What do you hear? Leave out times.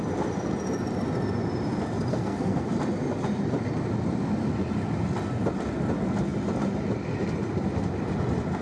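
Hastings Class 202 'Thumper' diesel-electric multiple unit pulling away and running past, its English Electric diesel engine thumping under load over the clatter of the wheels on the rails.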